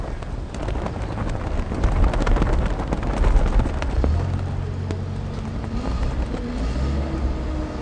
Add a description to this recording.
Wind and Banner, In front of the temple, Next to the pier, Zoom H6+Rode NT4